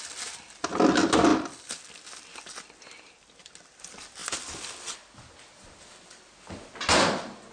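A squeeze bottle of ketchup squirting with a rough sputter for about a second, starting half a second in. Near the end comes a single sharp knock.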